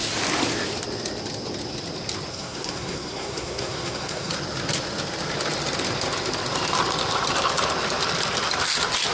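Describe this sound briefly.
G-scale model freight train rolling along garden track, its wheels clicking irregularly over the rail joints.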